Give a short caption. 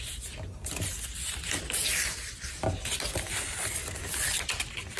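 Strips of paper rustling and crinkling as they are folded back and forth over each other into an accordion on a wooden desk, with a few soft knocks of hands pressing on the desk top.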